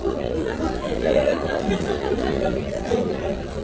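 Background chatter: many women talking at once in a room, overlapping voices with no single clear speaker.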